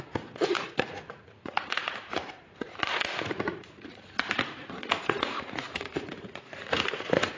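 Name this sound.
balloon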